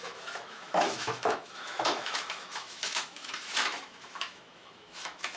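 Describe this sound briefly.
Unboxing handling noise: rustling, knocks and sharp clicks as a charger and its cable, a cardboard box with its plastic insert, and a plastic bag around a tablet are handled.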